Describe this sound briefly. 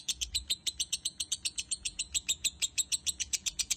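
Lovebird giving a long, unbroken 'ngekek' chatter: a very rapid, high-pitched rattling run of notes that hardly pauses.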